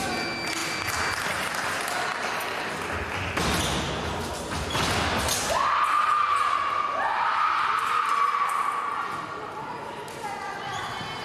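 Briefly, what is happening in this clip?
Busy fencing-hall din, echoing: footwork stamps and blade clacks from bouts on the pistes, mingled voices and short high beeps.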